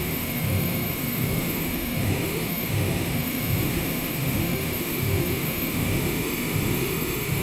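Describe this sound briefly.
PP meltblown fabric production line running: a loud, steady rushing of machinery and air, with a thin steady high whine over it.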